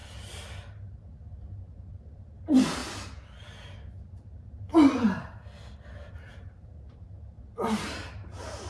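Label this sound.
breathing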